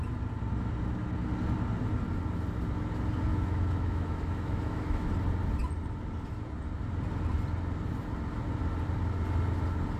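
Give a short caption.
Mercedes-Benz Citaro C2 city bus's OM 936 h horizontal six-cylinder diesel idling while the bus stands at a stop.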